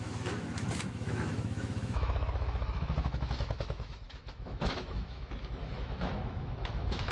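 Dirt bike engine running hard under throttle, a fast steady pulsing, with several sharp clanks and thuds as the bike goes up a metal loading ramp and slams into a pickup bed.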